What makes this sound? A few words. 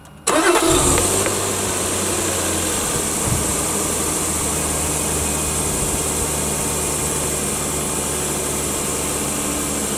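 car engine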